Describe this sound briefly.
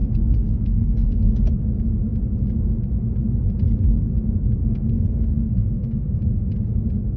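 Steady low rumble of a car driving on a snow-covered road, heard from inside the cabin.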